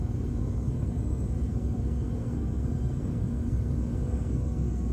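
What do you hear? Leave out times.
Rolls-Royce BR715 turbofans of a Boeing 717 heard from inside the cabin: a steady roar with a high engine whine.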